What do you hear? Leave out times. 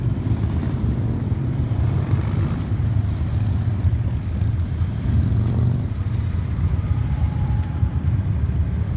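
A long line of motorcycles riding past one after another, their engines running together in a continuous deep rumble.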